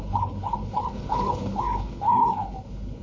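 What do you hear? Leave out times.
Zebra dove (Thai-bred perkutut bangkok) cooing in four phrases. Each phrase is a quick run of repeated notes that ends in a longer drawn-out note.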